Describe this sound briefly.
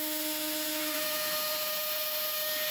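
Home-built CNC router's spindle running with a steady whine over the hiss of a compressed-air blast clearing chips from deep slots in hardwood form ply.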